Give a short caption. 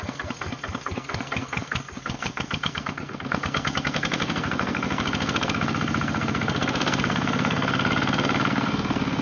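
The mini power tiller's motor runs with a fast, even chugging rhythm.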